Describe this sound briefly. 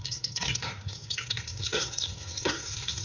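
Whole spices (bay leaves, cinnamon, cloves, cardamom) sizzling in hot coconut oil mixed with vegetable oil in a metal pot.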